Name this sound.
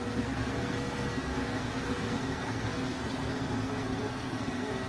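CNC lathe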